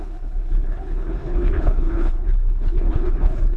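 1999 Subaru Forester's flat-four engine revving in surges under load while the car crawls against a rock step, heard from inside the cabin, with a heavy low rumble. Clunks and clatter come through the body about one and a half seconds in.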